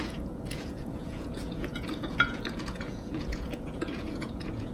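A person quietly biting and chewing a chicken wing, with faint scattered mouth clicks and one sharper click about two and a half seconds in.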